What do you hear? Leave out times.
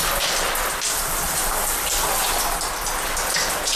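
Handheld shower head spraying water onto a clothed person and her hair: a steady hiss of spray with scattered drip and splash clicks.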